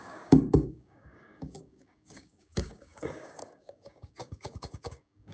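Hand squeezing and handling an orange squishy stress ball on a table: a run of small crackling, crunching clicks, with louder knocks about one second and two and a half seconds in.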